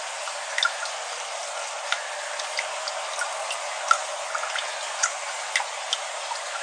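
Water drops falling into the shallow water of a flooded iris garden: faint, irregular plinks, a few a second, over a soft hiss.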